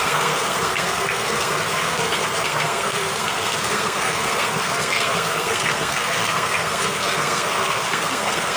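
Steady rain falling, an even rush of water with small drips spattering throughout.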